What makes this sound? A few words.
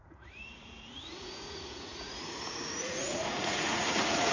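ducted fan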